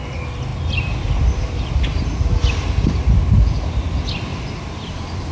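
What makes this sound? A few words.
birds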